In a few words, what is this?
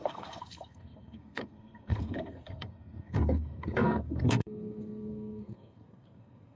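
boat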